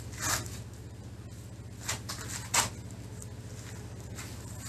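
A few short rustles and swishes of nylon fishing net being pulled and handled: once about half a second in, a cluster around two to three seconds, and once near the end, over a steady low hum.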